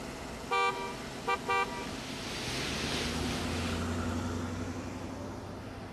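A horn honking: one honk about half a second in, then two shorter honks close together, all at one steady pitch.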